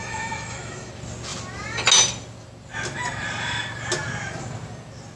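A rooster crowing, in drawn-out calls. About one and a half seconds in comes a single sharp metal clank, a ladle striking the metal wok.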